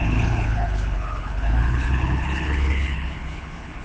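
Road traffic on a wet street: the low rumble of cars and a bus passing close by, strongest about two to three seconds in and easing near the end.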